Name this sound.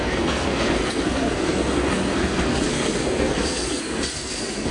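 freight train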